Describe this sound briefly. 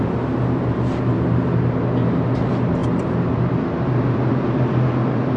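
A steady low mechanical hum of running barn machinery, with a few faint clicks and scrapes as the oil dipstick is drawn out of a Bobcat skid-steer's engine bay.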